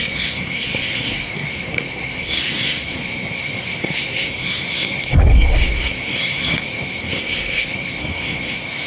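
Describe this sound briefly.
Insects chirping steadily in a rapid pulsing drone, with a few dull thumps.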